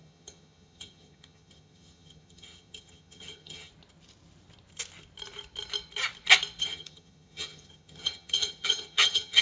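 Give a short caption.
Metal spoon scraping and pressing boiled potato through a fine wire-mesh sieve: a long run of quick scraping clicks.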